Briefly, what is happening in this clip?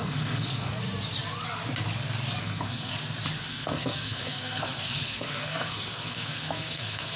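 Diced boneless chicken breast and onion frying in oil in a metal karahi, a steady sizzle, while a wooden spatula stirs it, knocking and scraping against the pan now and then.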